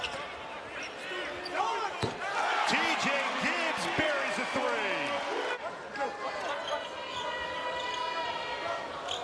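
Basketball game court sound: a ball bouncing and sneakers squeaking on the hardwood floor, with short squeals thickest in the middle, over arena crowd noise.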